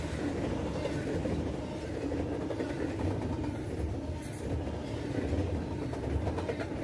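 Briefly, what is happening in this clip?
Double-stack intermodal freight train passing close by at about 60 mph: a steady rumble and clatter of steel wheels on rail as the cars roll past, with scattered sharp clicks and a few brief, faint high wheel squeals.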